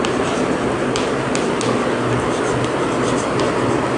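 Chalk writing on a chalkboard: faint scratching with scattered light ticks as the letters are formed, a few sharper taps a little past a second in.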